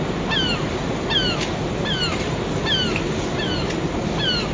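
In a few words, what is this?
bird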